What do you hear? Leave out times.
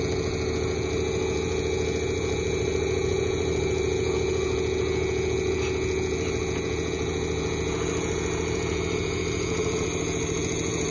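Edison Model 1893 "Window Back" iron-clad DC battery fan running.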